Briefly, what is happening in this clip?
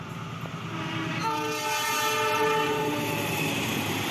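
Diesel-electric locomotive hauling a passenger train through a station.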